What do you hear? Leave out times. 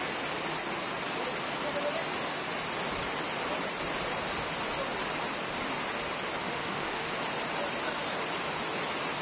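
Heavy rain pouring down in a steady, dense hiss.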